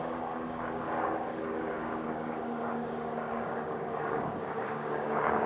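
A steady engine drone made of several held tones that waver slightly in pitch.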